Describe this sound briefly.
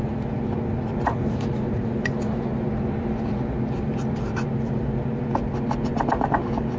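Light scratching, rubbing and small clicks of handwork on a fiddle's wooden body, over a steady low hum. The clicks come scattered.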